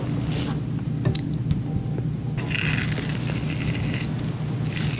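Razor scraping through shaving cream close to a binaural microphone in a few short strokes with pauses between them: a mock face shave, working on one side of the face.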